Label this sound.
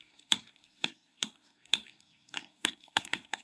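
utensil on bowl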